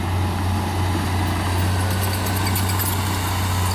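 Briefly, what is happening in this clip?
Bulldozer diesel engine running steadily with a deep, continuous drone. Its pitch shifts in steps a few times as the load and throttle change.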